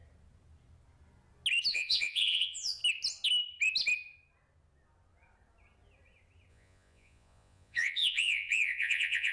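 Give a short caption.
Orange-headed thrush singing two loud phrases of rapid, varied whistled notes.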